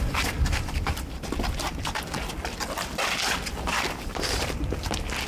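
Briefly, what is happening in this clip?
Bare-knuckle boxers' footwork scuffing and stepping on the ground, with many scattered sharp knocks of punches, over a low steady rumble.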